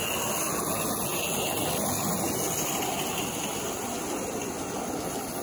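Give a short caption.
Small live-steam locomotive hauling a log train.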